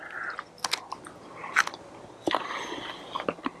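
A man chewing a raw Chinese cabbage leaf eaten straight from the plant, with irregular crisp crunches.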